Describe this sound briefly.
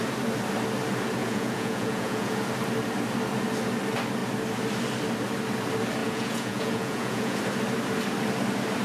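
Steady hum and rush of a commercial kitchen's ventilation fans.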